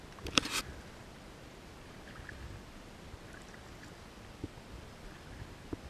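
Kayak paddle stroking calm river water: a short splash about half a second in, then faint water drips and lapping, with a couple of soft knocks near the end.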